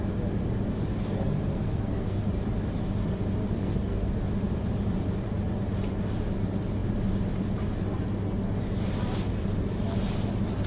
Glasgow International Airport (GLA), Paisley, Renfrewshire, Verenigd Koninkrijk - 11-11-11 memorial day
2 minutes silence at Glasgow airport to remember the end of the first world war